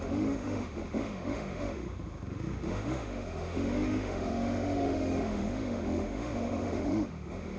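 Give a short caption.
Enduro dirt bike engine heard from on the bike, revving hard and falling away again and again as the rider works the throttle and gears along a rough trail.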